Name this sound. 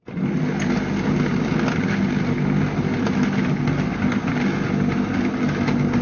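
car buffer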